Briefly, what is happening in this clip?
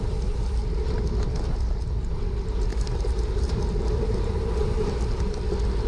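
Steady wind rush buffeting a bicycle racer's action-camera microphone at speed, heavy in the low end.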